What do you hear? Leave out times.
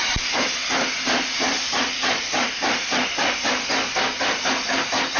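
Narrow-gauge double Fairlie steam locomotive standing with steam hissing steadily.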